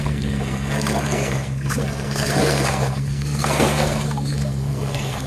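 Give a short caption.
Small boat moving on a lake: water splashing and lapping against the hull in uneven surges, over a steady low motor hum.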